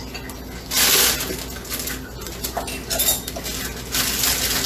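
Kitchenware clattering and clinking: a few short knocks and rattles of dishes and utensils being handled on the counter. A steady hiss sets in near the end.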